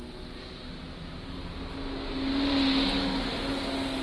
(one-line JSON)
{"title": "Zhongzheng S. Rd., Rueisuei Township - In the side of the road", "date": "2014-10-09 14:49:00", "description": "Traffic Sound, In the side of the road", "latitude": "23.50", "longitude": "121.38", "altitude": "103", "timezone": "Asia/Taipei"}